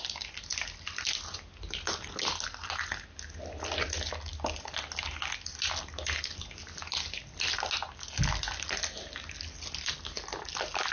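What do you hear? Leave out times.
Glossy, sticky slime with small beads mixed in, squeezed, folded and stretched by hand: a continuous run of wet squishes with irregular clicks and crackly pops.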